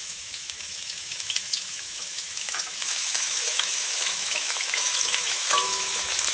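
Sliced onions sizzling and crackling in hot oil, just added to the pan to fry until light brown, with scattered light ticks. The sizzle grows a little louder about two and a half seconds in.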